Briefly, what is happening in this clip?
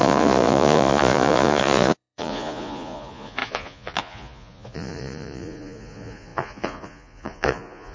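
Skateboard sounds across several short clips.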